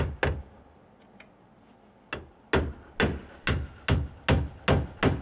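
Hand hammer striking, nailing larch roof shingles onto wooden battens. It starts with three quick blows, then after a pause comes a steady run of about nine sharp blows, a little over two a second.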